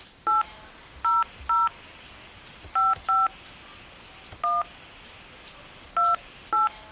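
Touch-tone telephone keypad: eight short dual-tone beeps, one per key press, keyed in at an uneven pace as an ID number is entered into an automated phone menu.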